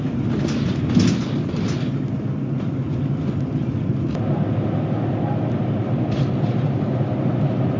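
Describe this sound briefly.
Interior noise of a Yamako highway bus on the move: a steady low rumble of engine and road noise.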